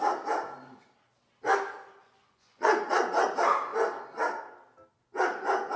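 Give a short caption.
Dogs barking rapidly in four bursts with short pauses between them, the sound of a dog pound's kennels.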